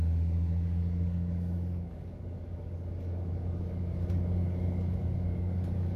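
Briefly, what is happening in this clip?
Diesel engine of an ADL Enviro400 double-decker bus with a blown exhaust, heard from inside the bus as it accelerates through its Voith automatic gearbox: the engine note rises, drops at each of two upshifts.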